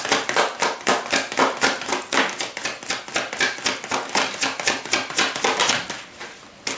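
A deck of tarot cards being shuffled in the hands: a fast run of crisp card slaps and flicks, several a second, that stops about six seconds in, with one more click near the end.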